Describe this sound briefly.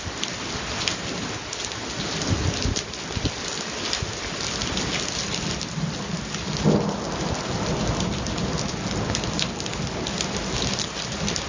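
Steady heavy rain.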